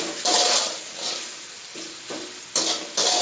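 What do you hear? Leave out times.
Metal spatula scraping and knocking against a wok while stirring sticky, sugar-glazed pork pieces.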